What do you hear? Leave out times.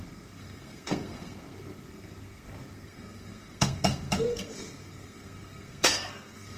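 A series of sharp knocks and clatters at irregular intervals, like things being handled and set down.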